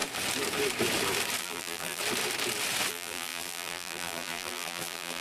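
Hail mixed with heavy rain pelting the car's roof and windshield, heard from inside the car: a dense, steady clatter of many small hits. Some of the stones may be golf-ball size.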